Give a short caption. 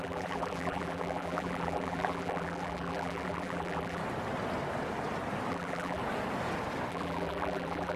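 Shallow stream rushing steadily over rocks.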